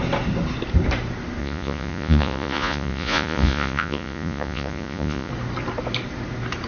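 A person chewing crinkle-cut fries close to the microphone, with scattered small wet clicks and crunches of the mouth.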